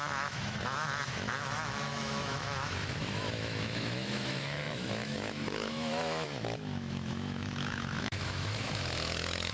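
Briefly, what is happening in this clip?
Youth racing quad (ATV) engines revving hard as riders pass along a dirt trail one after another, their pitch rising and falling over and over with the throttle and each pass, over a steady engine drone from quads further off.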